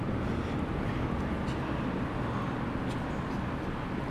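Steady low background rumble with no speech, and a couple of faint ticks from the marker on the whiteboard.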